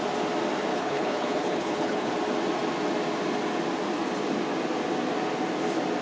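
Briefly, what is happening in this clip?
Steady, loud whir of equipment-room ventilation, with a few steady humming tones running through it.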